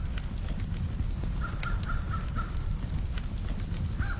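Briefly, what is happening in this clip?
Crows cawing in about six bouts of rapid, repeated caws, separated by short pauses, over a steady low background rumble.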